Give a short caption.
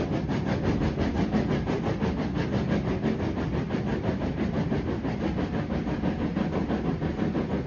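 Steam locomotive whistle.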